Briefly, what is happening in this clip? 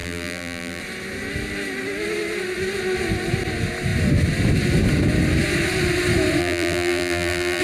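DJI Mavic quadcopter's propellers humming steadily as it descends to land, growing louder as it comes closer.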